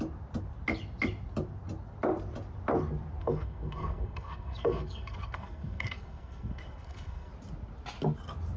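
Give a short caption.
A series of irregular knocks and taps from hand work.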